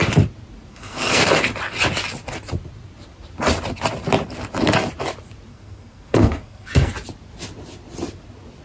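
Tarot cards being shuffled and handled by hand, in bursts of rustling and light slaps. Two sharp thuds about six and a half seconds in, decks of cards knocking over and falling.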